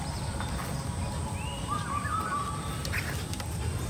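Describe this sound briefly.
Birds calling in trees.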